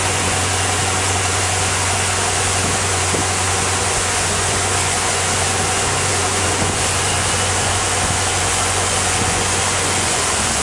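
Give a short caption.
Engine of a Thai longtail boat running steadily under way, a loud, even drone.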